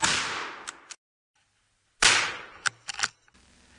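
Two gunshots from a hunting gun fired at a deer, about two seconds apart, each with a long echoing tail through the woods, followed by a few quick short clicks.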